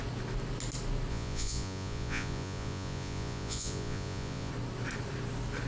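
Scattered clicks of a computer mouse and keyboard, about eight at irregular spacing, over a low steady hum.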